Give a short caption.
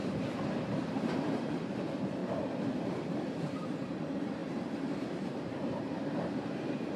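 Freight train cars rolling steadily over a trestle bridge, a continuous rumble with the clack of wheels on rail joints.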